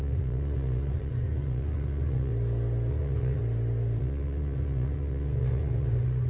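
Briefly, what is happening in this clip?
Lexus IS sedan's engine idling after a remote start.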